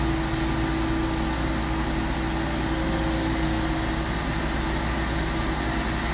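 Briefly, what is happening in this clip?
Concrete-pouring machinery running steadily at a precast bed: an even mechanical drone with a constant hum tone.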